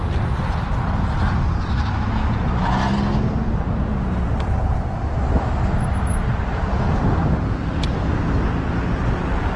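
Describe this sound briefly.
A motor vehicle running steadily, a continuous low rumble of engine and road noise.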